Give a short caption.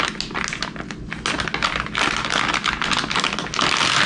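Plastic MRE flameless ration heater bag rustling and crackling in the hands as it is opened and the heated entrée pouch is slid out.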